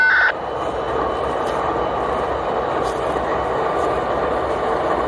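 Steady running of idling Norfolk Southern diesel-electric freight locomotives on a stopped, tied-down train. Just after the start, one short, loud beep with several overtones cuts across it.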